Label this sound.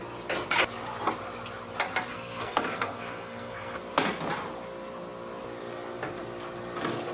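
popsicle machine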